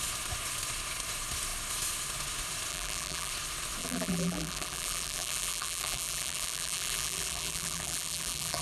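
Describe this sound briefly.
Tofu cubes frying in oil in a stainless steel wok, sizzling steadily, with repeated clicks and scrapes of a metal spatula stirring against the pan.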